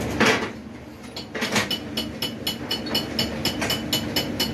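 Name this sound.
metal clinking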